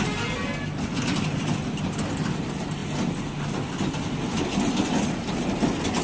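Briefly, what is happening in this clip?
Tractor engines running steadily as sugarcane-laden trailers are hauled.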